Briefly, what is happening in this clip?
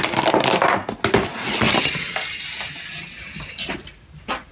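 Dominoes toppling one after another in a chain reaction: a dense clatter.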